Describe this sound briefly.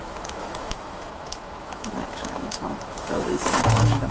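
Sample packets and packaging being handled: scattered small clicks and crinkles.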